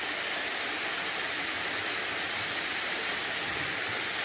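Waterfall spilling down stepped rock ledges: a steady, even rush of water.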